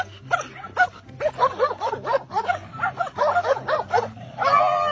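Dog barking in a fast run of short, high yaps, several a second, with a longer held call near the end.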